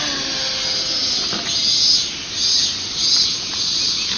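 Insects chirping in high, even pulses, about two a second, with the model plane's motor tone fading out in the first moment.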